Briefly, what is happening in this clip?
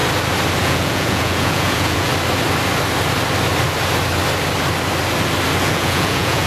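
Archipelago boat M/S Ramsö underway: a steady rush of water churning along the hull and wake, mixed with wind noise, over a low, even engine hum.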